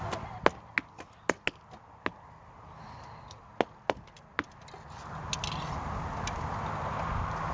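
A quick run of sharp clicks and knocks from a group of youth recurve bows being shot: bowstrings released and arrows striking the targets, about a dozen in the first half, then only steady background noise.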